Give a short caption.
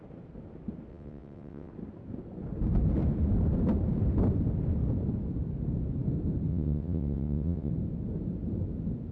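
Thunderstorm.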